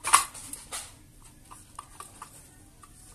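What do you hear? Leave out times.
Clicks and clatters of a small power-supply circuit board and a plastic adapter case being handled and fitted together on a workbench.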